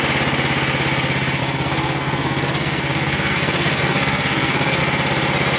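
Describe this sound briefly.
Gas engine of a Norwood LumberMate LM29 portable bandsaw mill running steadily.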